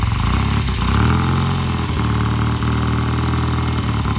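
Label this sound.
motorcycle engine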